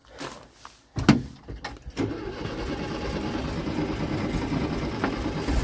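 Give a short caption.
VW T2 Bay camper's air-cooled flat-four engine, started with a temporary wire run to the distributor.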